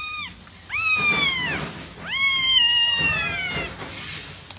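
Young kitten mewing: a string of high meows, each falling in pitch at its end. One call ends about half a second in, a short one follows, and then a longer one.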